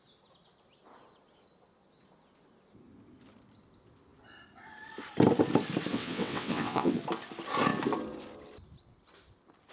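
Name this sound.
rooster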